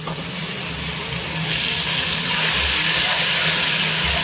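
Grated tomato sizzling in hot oil with cumin seeds and garlic paste in a nonstick kadai, stirred with a steel spatula. The sizzle builds up about one and a half seconds in and then holds steady.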